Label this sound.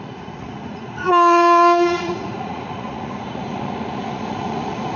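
train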